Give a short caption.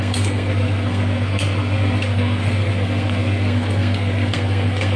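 Plastic piping bag of whipped cream squeezed through a Russian piping tip.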